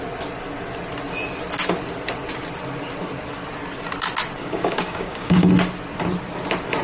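Handling noise from a plastic-bodied soldering gun: a few sharp clicks and taps, a pair close together past the middle, then a duller knock as the gun is set down on a cutting mat.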